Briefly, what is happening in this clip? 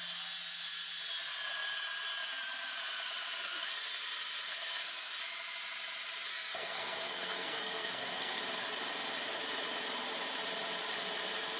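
Power drill running a bore bit into wood, cutting a concealed-hinge cup hole to depth. It is a continuous motor whine with the cutting noise under it.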